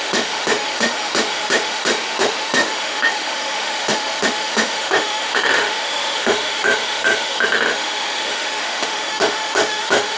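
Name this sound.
hammer on anvil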